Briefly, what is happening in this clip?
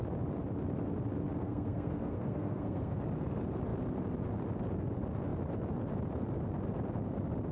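Vintage Ford Bronco race truck driving at speed off-road: a loud, steady engine drone mixed with wind and drivetrain rumble, its engine pitch stepping up and down now and then.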